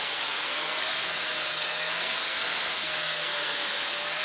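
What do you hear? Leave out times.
Angle grinder grinding the welded repair on an old steel bicycle frame.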